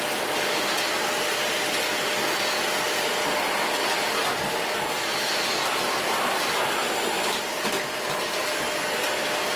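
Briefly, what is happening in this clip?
Dyson Big Ball Animal (CY23) cylinder vacuum cleaner running steadily, with a steady whine, while its floor head is worked over kitchen floor mats. A few brief knocks come from the head and wand bumping along.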